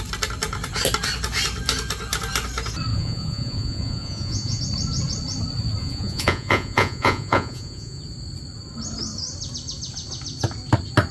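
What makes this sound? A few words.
mallet and chisel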